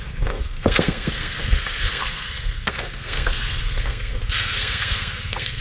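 Dry harvested chickpea plants rustling and crackling as they are forked off an ox cart onto the threshing ground. A cluster of sharp crackles about half a second in, a longer hissing rustle near the end, and a steady low rumble underneath.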